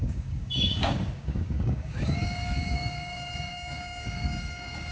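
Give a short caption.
Linde L14i electric pallet stacker's hydraulic lift pump motor starting with a rising whine and running at a steady high whine as the forks lift.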